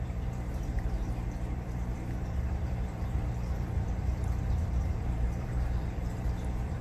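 Steady trickle and bubbling of aquarium water, with a low, even hum from the tank's running equipment.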